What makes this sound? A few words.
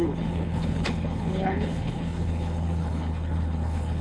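outboard motor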